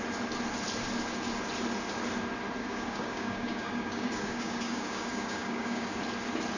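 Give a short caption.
Pool water pump running steadily with water rushing, a constant low hum with a thin high whine held over it.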